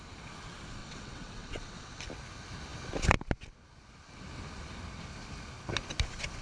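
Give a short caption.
Surf breaking and washing over the jetty's boulders, with strong wind buffeting the microphone. Several loud bumps and gusts stand out in the first two-thirds before the sound settles into a steady rush.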